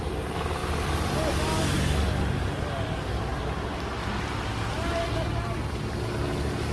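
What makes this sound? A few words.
motorcycle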